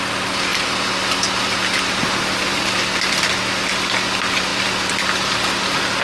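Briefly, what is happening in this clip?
Small sharp plastic clicks and snaps, a dozen or so at irregular intervals, as the plastic wiring cover of a Ford EV battery module is pried up and lifted off its clips, over a steady background hum and hiss.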